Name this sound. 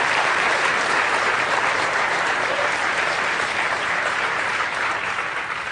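applause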